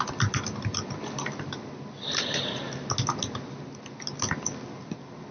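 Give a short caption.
Computer keyboard typing.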